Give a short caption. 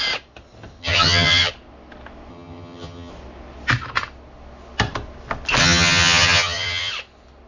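A power tool spinning out the 13 mm housing bolts of an NP241C transfer case. It runs in four short spurts, some with a rising whine as the motor speeds up, with small metal clicks between them.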